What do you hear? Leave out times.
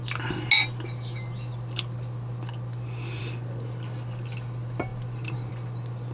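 Eating at a table: faint chewing and small clicks.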